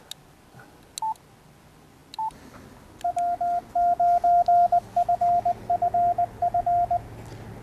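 Two short beeps, then a Yaesu FT-891 transceiver's CW sidetone sending a Morse code message from its memory keyer. The tone is keyed in dots and dashes for about four seconds and spells the call sign W9FFF stored in CW memory 1.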